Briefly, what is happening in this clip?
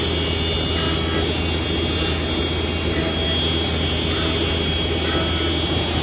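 Holztek PRO-R4F four-head CNC nesting router running: a steady high whine from the spindles over a low, even machine hum.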